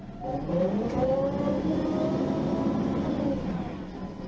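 The LPG engine and Voith automatic transmission of a MAN NG 273 articulated city bus, heard from on board, accelerating. The pitch climbs over about a second, holds, then sinks and quietens near the end.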